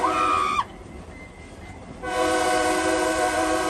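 Locomotive horn sounding from the moving train: a short blast, then about a second and a half later a long steady blast, over the low rumble of the rolling train.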